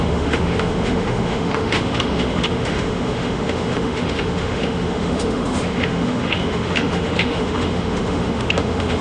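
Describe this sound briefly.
Close-up chewing and crunching of fried chicken tenders and crinkle-cut fries.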